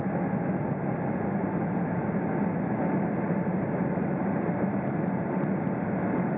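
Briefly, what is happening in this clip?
Steady engine and airflow noise inside the cabin of a Boeing 777-300ER climbing after takeoff, from its GE90-115B turbofans, with a deep even drone and a faint steady whine above it.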